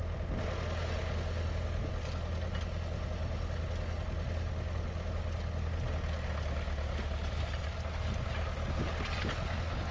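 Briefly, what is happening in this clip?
2.5-litre four-cylinder diesel engine of a 1969 McCormick 434 tractor running steadily.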